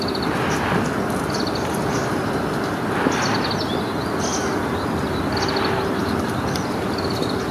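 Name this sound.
outdoor ambience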